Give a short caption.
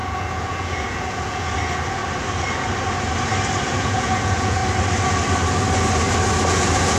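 Canadian Pacific diesel-hauled freight train passing close by.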